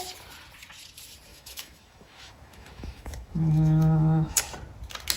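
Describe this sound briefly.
A person's voice.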